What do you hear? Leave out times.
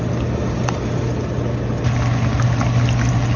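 Tempura being prepared: a fork stirring batter in a bowl and light clinks of utensils, over a steady low hum.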